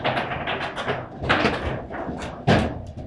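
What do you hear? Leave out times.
Table football in play: an irregular run of sharp clacks and knocks as the ball is struck and passed by the rod-mounted figures.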